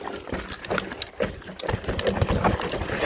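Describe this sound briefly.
Wind buffeting the camera's microphone, with a mountain bike rattling and its tyres crunching over a rough dirt trail on a fast descent.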